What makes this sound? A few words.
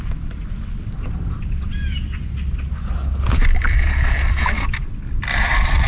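fishing reel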